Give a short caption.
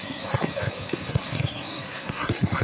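Footballs being kicked and bouncing on grass.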